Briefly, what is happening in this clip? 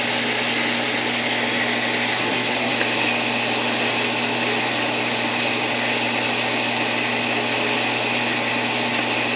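Steady low electrical hum with a constant hiss over it, from the running pump equipment of a saltwater reef aquarium.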